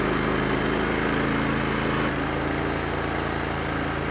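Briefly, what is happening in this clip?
Wood-Mizer LT15 Wide bandsaw mill sawing a cottonwood log: its engine runs steadily under load with the hiss of the band blade in the cut.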